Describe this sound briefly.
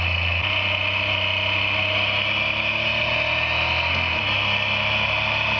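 Yamaha MT-09 motorcycle's inline three-cylinder engine pulling the bike along at road speed. Its pitch climbs under throttle and drops abruptly several times as it changes gear, over steady wind and road noise.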